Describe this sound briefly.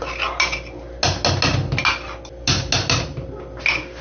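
A spoon knocking and scraping against a ceramic mug as a thick milk cream is poured out into an aluminium pot: a string of short, irregular clinks and knocks.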